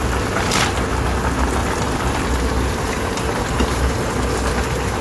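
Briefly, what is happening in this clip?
Liquid boiling in a pot on the stove, a steady bubbling.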